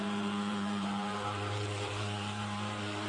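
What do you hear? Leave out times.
Thermal fogging machine's pulse-jet engine running with a loud, steady drone.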